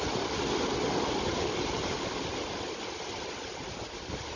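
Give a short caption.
Storm surf breaking on a rocky beach.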